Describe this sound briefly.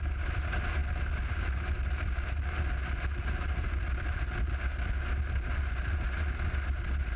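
Motorcycle cruising at a steady highway speed: a constant low rumble of wind on the microphone mixed with the engine's drone, with no change in speed.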